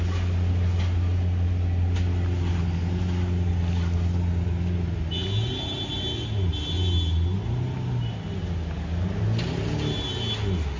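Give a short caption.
Lamborghini supercar engine idling, its pitch dipping and rising several times.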